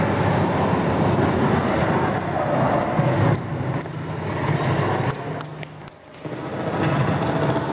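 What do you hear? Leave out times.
Loud, dense jumble of indoor airsoft-game noise.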